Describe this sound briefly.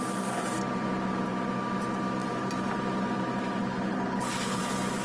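Gravity-feed airbrush hissing as it sprays paint over a filled crack in porcelain, over a steady hum.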